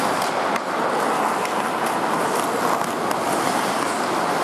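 Ice hockey play: a steady scraping hiss of skates on the ice, with a few sharp clacks of sticks and puck.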